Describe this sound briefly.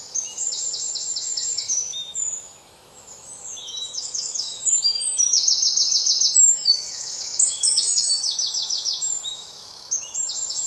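Small birds chirping and singing, with repeated rapid high trills between shorter chirps.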